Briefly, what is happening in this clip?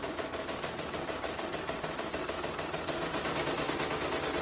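CNY portable computerized embroidery machine stitching a design: the needle and rotary hook clatter in a rapid, steady run of stitches.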